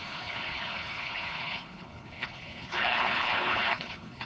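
Philips B5X43A vacuum-tube table radio on shortwave, its speaker giving two stretches of hissing static, the second louder, with a few short crackles between them as the dial is tuned. Reception is weak because the set has no antenna connected.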